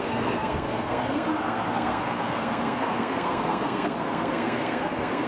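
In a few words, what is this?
train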